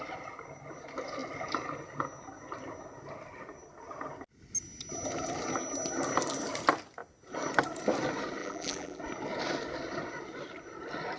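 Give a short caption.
Electric motor and gear drivetrain of a 1/10-scale Axial SCX10 rock crawler whining as it crawls over dirt, gravel and rocks, swelling and easing with the throttle.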